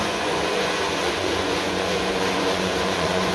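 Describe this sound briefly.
Countertop blender motor running steadily while pureeing a wet marinade of onion, garlic, ginger and scallion in its jar.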